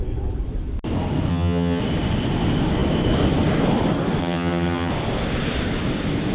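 Blue Angels F/A-18 Super Hornet jet engines running as the jets taxi: a steady loud jet rush with a faint high whine. The sound breaks off for an instant about half a second in, at a cut, and then carries on.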